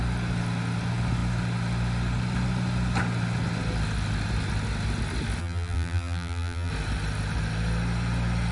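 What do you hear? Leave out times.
Crawler excavator's diesel engine running steadily.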